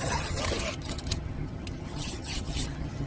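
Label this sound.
paper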